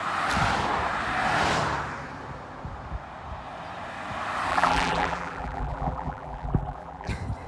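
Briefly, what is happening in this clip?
Cars driving past on the road one after another, their tyre and engine noise swelling and fading.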